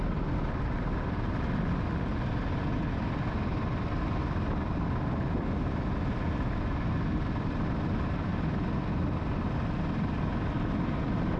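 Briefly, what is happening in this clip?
Motorbike being ridden through city traffic: a steady, loud rush of engine, road and wind noise.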